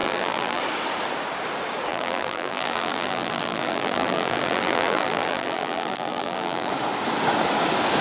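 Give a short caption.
Surf on a steep sandy beach: waves breaking and washing up the sand in a steady wash that swells and eases with each wave.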